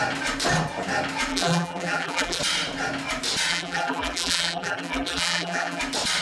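1911 Deutz E3 stationary gas engine running, with a steady rhythmic beat of hissing puffs and mechanical clatter.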